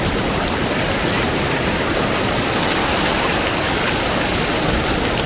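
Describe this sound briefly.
Ocean surf washing onto the beach.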